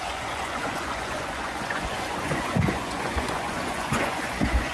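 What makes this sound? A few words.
stream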